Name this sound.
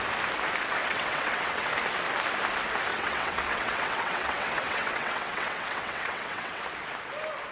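applause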